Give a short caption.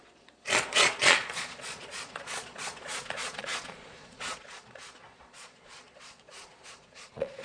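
Rubbing and scraping from cleaning at a window, with the blinds being taken down.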